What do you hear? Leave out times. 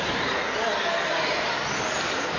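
1/10-scale 2WD short course RC trucks racing, their electric motors whining in high glides that rise and fall with the throttle.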